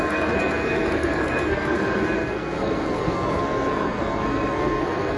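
A model freight train rolling past on layout track, a steady running noise with faint steady tones, over the background noise of a large hall.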